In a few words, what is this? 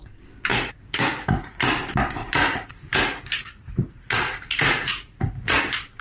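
staple gun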